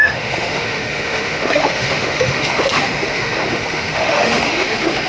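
Shallow river water running over gravel, a steady rushing, with a short high squeak just after the start and a few faint splashes of someone wading through the shallows.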